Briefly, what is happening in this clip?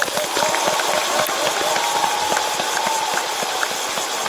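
Outdoor trackside ambience: indistinct voices over a dense crackling noise scattered with short clicks.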